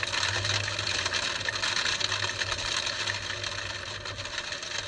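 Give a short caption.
Strong wind rushing over a tornado probe's microphone, a steady roaring noise after the tornado's passage.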